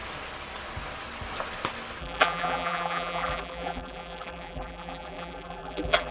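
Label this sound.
frying pan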